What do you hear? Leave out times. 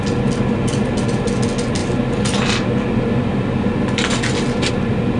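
Small eight-pin SMD chips tipped out of their tube and clattering onto a circuit board: a run of light ticks.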